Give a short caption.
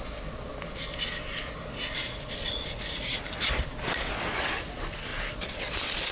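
A plastic bag crinkling and rustling as it is unwrapped and pulled off a copper gooseneck kettle.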